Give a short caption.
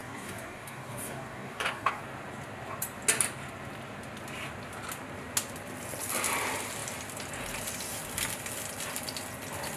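Pigeon breast roasting in a frying pan.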